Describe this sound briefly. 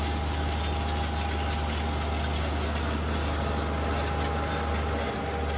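Case IH 956 tractor's six-cylinder diesel engine running steadily at low revs, with a steady high whine on top.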